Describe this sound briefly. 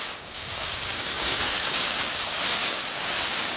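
Dry tall grass rustling as a person wades through it on foot.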